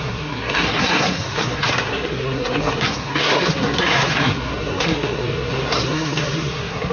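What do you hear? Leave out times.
Excavator's diesel engine running steadily under work.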